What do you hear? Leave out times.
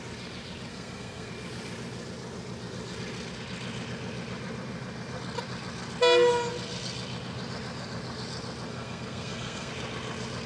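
Diesel locomotives (SSR 442-class 442s2 leading GM10) approaching with their engines running and growing steadily louder.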